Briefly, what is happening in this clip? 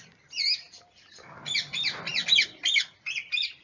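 Rose-ringed (Indian ringneck) parakeets calling in the nest box during formula feeding.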